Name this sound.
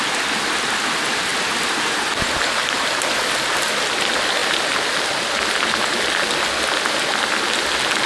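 frying food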